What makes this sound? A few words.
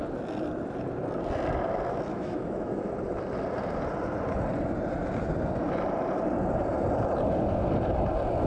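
skateboard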